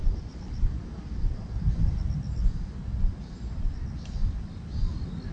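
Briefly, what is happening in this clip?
Crickets chirping in short, evenly repeated pulses, over the low rumble and regular thuds of footsteps on a paved path.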